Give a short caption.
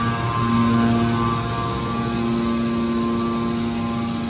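Hydraulic power unit of a scrap iron baler running: the electric motor and hydraulic pump give a steady hum with a whine of several held tones on top.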